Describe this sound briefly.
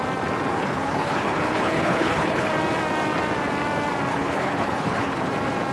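Parrot Disco fixed-wing drone's electric pusher-propeller motor buzzing steadily in flight.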